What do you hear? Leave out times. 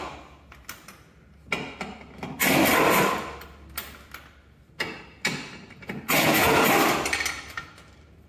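Air impact wrench with a 3/4-inch socket hammering lug nuts off a garden tractor's rear wheel.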